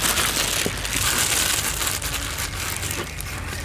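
A kitchen knife slicing braised pig intestine on a thick wooden chopping board, with a few soft knocks of the blade against the wood, and the crinkle of disposable plastic gloves as the cut pieces are handled.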